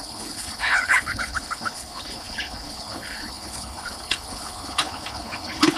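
Domestic chickens clucking and calling, with a burst of short calls about half a second in. A few sharp clicks come through, the loudest near the end.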